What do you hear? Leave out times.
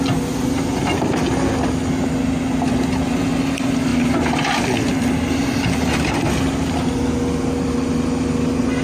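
JCB crawler excavator's diesel engine running steadily as its bucket digs into a mound of earth and stones.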